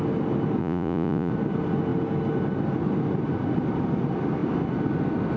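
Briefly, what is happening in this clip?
Steady cabin roar inside a Boeing 737-800 in flight: its CFM56-7B turbofan engines and the rush of air over the fuselage, heard as a constant deep rush with a faint steady whine above it.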